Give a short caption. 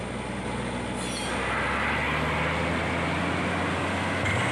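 Truck-mounted borewell drilling rig running steadily.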